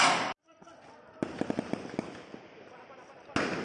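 A brief whoosh at the start, then from about one and a half seconds in a rapid string of sharp cracks of distant gunfire, with a few weaker ones spaced out after; the shots are police warning shots fired to break up a clash. Another short rush of noise comes just before the end.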